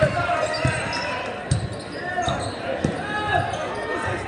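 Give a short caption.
A basketball dribbled and bounced on a hardwood gym floor, a run of short thuds, under steady crowd chatter in a large gymnasium.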